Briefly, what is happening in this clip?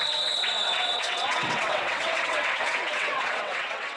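Football match sound from the ground: players and spectators shouting, with some clapping.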